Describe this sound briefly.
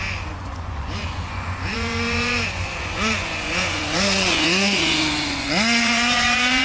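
Kyosho Sand Master radio-controlled car's small engine revving up and down as the car is driven. The pitch climbs and falls in repeated bursts.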